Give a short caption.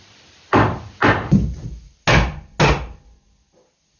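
Back of a hatchet head hammering on a wooden block against a burned 2x8 floorboard, driving the board tight. A run of wooden knocks.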